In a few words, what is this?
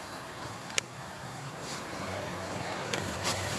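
burning fuel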